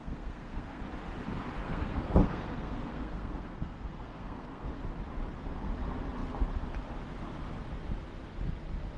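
A car passes along the street, swelling to its loudest with a brief thump about two seconds in, then fading into steady traffic noise.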